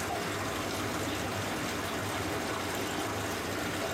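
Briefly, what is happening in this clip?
Water running steadily into a Hoover A3394 Electron washing machine as it fills for its third rinse.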